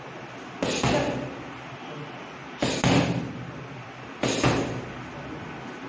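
Boxing gloves smacking into focus mitts during pad work: about six sharp smacks, one every second or two, some in quick pairs, each with a short echo.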